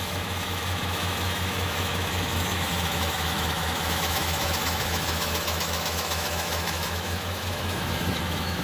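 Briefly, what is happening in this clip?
Kubota R1-551 rice combine harvester at work cutting and threshing rice.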